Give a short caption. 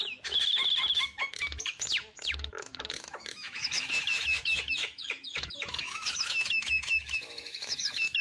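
Javan myna calls in a dense, continuous chatter of harsh squawks, whistled notes and rapid clicking runs, mostly high-pitched, with no pause.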